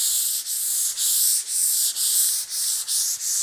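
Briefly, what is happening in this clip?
A 320-grit sanding block rubbed back and forth by hand over a dried coat of wiping varnish on a mahogany tabletop.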